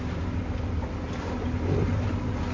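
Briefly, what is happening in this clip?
Pontoon boat's outboard motor running steadily under way, with water rushing along the hull.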